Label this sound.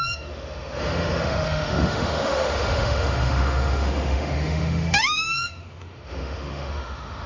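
fire engine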